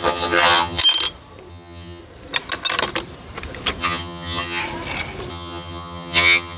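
Metal clinks and clanks of an 18-inch pipe wrench being handled and set against a metal ball valve. They come in short bursts: in the first second or so, again about three seconds in, and once more after about six seconds.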